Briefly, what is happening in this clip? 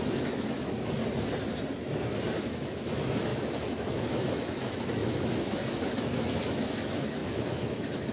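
Freight train of covered hoppers, boxcars and tank cars rolling past: a steady, loud rolling noise of steel wheels on the rails, with no let-up.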